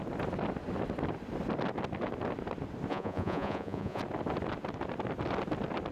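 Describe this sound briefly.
Wind buffeting the microphone of a camera on a moving vehicle at road speed: a loud, uneven rush with frequent irregular thumps and no clear engine note.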